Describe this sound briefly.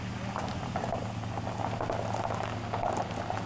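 Pickup truck engine idling with a steady low hum.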